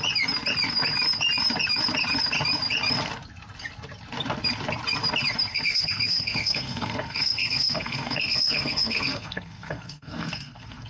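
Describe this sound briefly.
Hand-cranked fruit crusher grinding apples and grapes, its mechanism squeaking in quick runs of high squeaks over a rough crunching.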